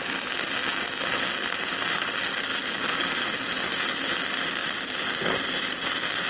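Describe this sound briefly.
A 6011 stick-welding electrode arc laying a root pass.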